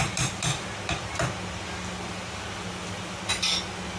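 Metal potato masher knocking against a steel pressure-cooker pot while mashing pav bhaji: five sharp knocks in the first second and a half, then a faint clatter near the end. A low steady hum runs underneath.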